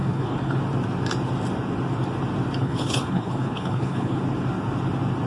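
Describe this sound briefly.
Crab leg shells being cracked and picked apart by hand.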